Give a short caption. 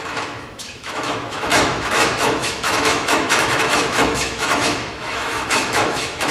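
Rapid, rattling wooden clacking percussion over a steady low hum, the recorded accompaniment to a stage dance.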